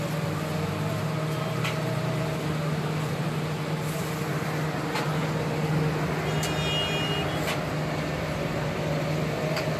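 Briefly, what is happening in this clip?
Steady street traffic noise under a constant low hum, with scattered light clicks as paper is handled at the counter.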